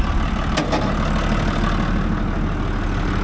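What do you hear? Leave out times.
Diesel engine of a Caterpillar D5G XL crawler dozer running steadily, heard up close.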